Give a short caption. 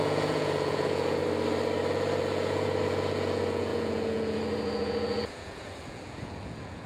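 Praga V3S trial truck's diesel engine working hard under load, its revs rising and falling as the truck crawls over rocks and up a steep bank.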